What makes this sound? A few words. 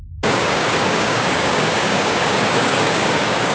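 hiss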